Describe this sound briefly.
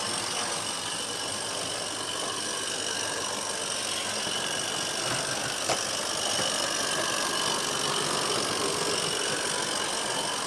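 16mm-scale live steam locomotive running with two four-wheel coaches: a steady hissing, mechanical running sound.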